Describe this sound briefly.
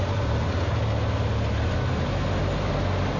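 Kubota rice combine harvester running under load as it cuts and threshes standing rice: a steady low engine hum under dense mechanical noise from the cutter and threshing drum.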